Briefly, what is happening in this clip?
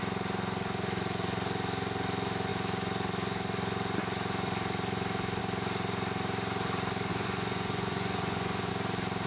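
Small engine of a homemade towable backhoe idling steadily.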